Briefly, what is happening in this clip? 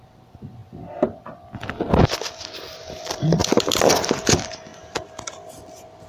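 Handling noises as a phone camera is moved and items are set on a counter: scattered knocks and clicks.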